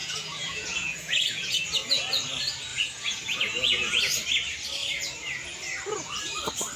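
Many caged songbirds chirping and calling at once, a dense chatter of short, overlapping high chirps and quick whistled sweeps.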